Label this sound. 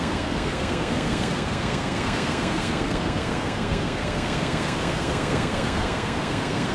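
whitewater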